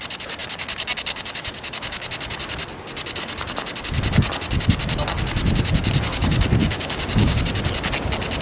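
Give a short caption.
Footsteps and rubbing from walking along a creek bank with a handheld camera, coming in several irregular clusters of low thuds over a steady high-pitched hiss.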